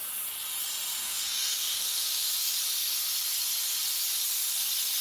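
Compressed air hissing steadily from a blow gun on an air compressor hose, forced into a refrigerator's clogged defrost drain tube to blow out the blockage. It starts with a sharp burst, builds over the first couple of seconds, then holds steady; the air passes more freely through the drain.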